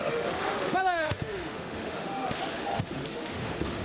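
Dull thuds of bodies landing on foam competition mats during jujitsu throws, a few sharp impacts over steady crowd chatter in a large hall. About a second in, a voice calls out loudly, falling in pitch.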